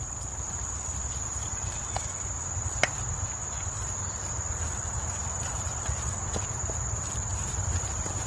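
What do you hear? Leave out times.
A steady high-pitched drone of insects, with faint scraping and a few sharp clicks from a wooden spoon stirring wet bannock dough in a stainless steel bowl.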